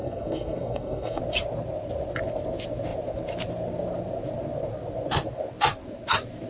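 Glossy slime being stretched and pressed by hand, giving small faint sticky clicks, then three loud, sharp pops about half a second apart near the end as fingers press into the slime.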